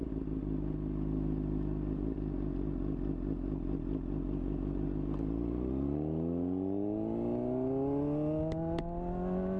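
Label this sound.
motorcycle engine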